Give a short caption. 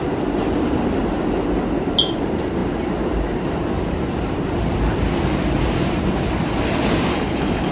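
R46 subway train running on the rails, heard from inside the car: a steady rumble of wheels on track.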